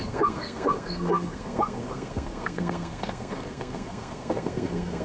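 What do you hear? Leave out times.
Farm animals calling.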